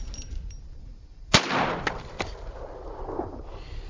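A single shot from a Marlin Model 1894 lever-action rifle in .44 Magnum, about one and a half seconds in, with an echo that dies away over a second or two. A few small sharp clicks come before and after the shot.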